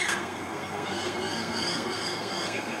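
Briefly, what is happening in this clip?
Wild birds calling.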